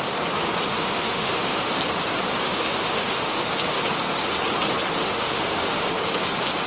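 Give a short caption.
Condensed milk pouring in a thin stream into milk in a blender jug: a steady, even splashing hiss that does not change.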